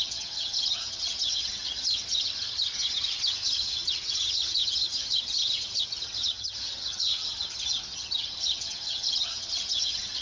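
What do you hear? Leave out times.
Many small birds chirping and twittering together in a dense, continuous chorus.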